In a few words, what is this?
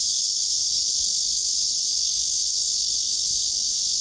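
cicada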